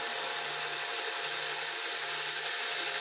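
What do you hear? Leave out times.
Bench belt sander running while a small wooden workpiece is pressed against its narrow belt: a steady sanding noise over a constant motor tone.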